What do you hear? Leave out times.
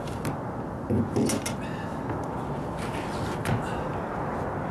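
Several short sharp knocks and clunks as work gear is handled on a deck: a paint can, a brush and a kneeling pad.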